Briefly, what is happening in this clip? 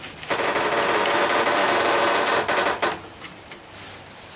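Hand disassembly of an ash-veneer chipboard cabinet: scattered clicks and knocks of screws, a screwdriver and the wooden panels on the workbench.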